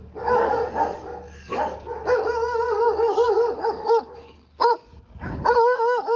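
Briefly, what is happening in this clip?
Shelter dogs barking.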